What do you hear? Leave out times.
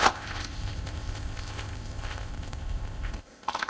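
A car's engine running low while its tyre rolls over plastic-wrapped sponges.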